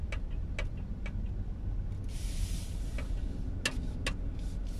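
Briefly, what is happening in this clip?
Inside a car moving slowly: a low steady rumble from the engine and road, with many scattered light ticks and clicks and three brief hissing swells.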